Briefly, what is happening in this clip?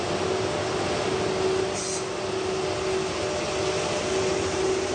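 JR East EF81 electric locomotive pulling a rake of passenger coaches slowly past a station platform as it departs, with a steady hum and rolling rumble.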